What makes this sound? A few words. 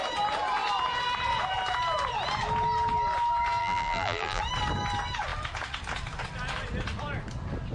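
cheering children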